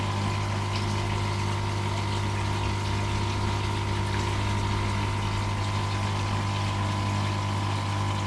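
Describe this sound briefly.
Aquarium filter pump humming steadily, with water running and bubbling.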